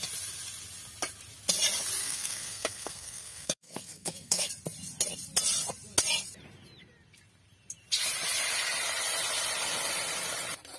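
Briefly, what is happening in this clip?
Chopped leafy greens and dried red chillies sizzling in hot oil in a steel wok, with a metal spatula scraping and clicking against the pan as they are stirred.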